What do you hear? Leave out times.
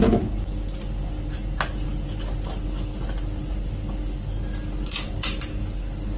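Scattered sharp clicks and knocks of a knife and hard mud crab shells against a wooden cutting board and a stainless-steel sink as live crabs are stabbed and handled. The loudest knock.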